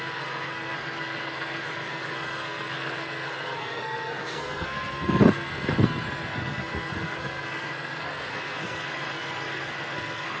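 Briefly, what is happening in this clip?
Utility bucket truck's engine running steadily.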